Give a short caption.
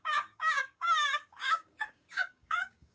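A person laughing hard in rapid, high-pitched bursts.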